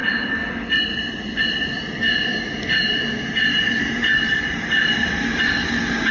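Motorized LEGO train running along plastic LEGO track: a steady low hum with higher whirring tones that pulse in an even beat, about one and a half times a second.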